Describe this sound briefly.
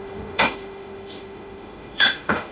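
A metal spoon clinking and knocking against a pot and steel plates while cooked rice is served: a handful of sharp separate clinks.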